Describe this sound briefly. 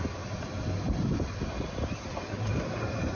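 Golf cart riding along: a steady low rumble with irregular rattles and knocks.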